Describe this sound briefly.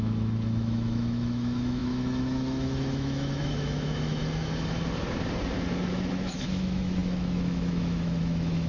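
2004 Subaru WRX's turbocharged flat-four engine heard from inside the cabin at speed on track, its pitch rising and falling in long sweeps as the car accelerates and slows.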